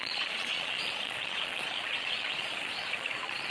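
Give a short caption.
Shallow water running along a narrow ditch: a steady babbling trickle and splash with many small quick rises and falls, and birds calling faintly now and then.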